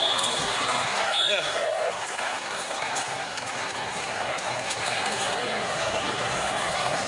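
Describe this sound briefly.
Echoing volleyball-hall din: volleyballs struck and bouncing on several courts, with players' and spectators' voices and shouts.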